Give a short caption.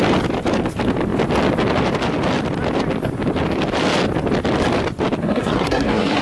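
Loud, steady wind buffeting the microphone, a dense rumbling hiss with brief dips.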